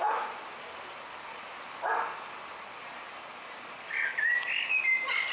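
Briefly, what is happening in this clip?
Birds chirping and singing in two bursts, with a dog barking several times in between.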